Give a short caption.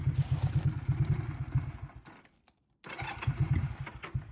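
1982 Honda CM125's small parallel-twin four-stroke engine running on only one cylinder, which the owner puts down to a carburettor problem.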